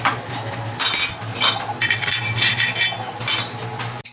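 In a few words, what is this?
rotary tool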